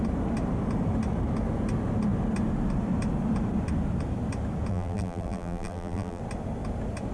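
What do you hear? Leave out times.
Cabin noise of a 2015 Mercedes-Benz C220d (W205) on the move: steady four-cylinder diesel engine hum with tyre and road noise.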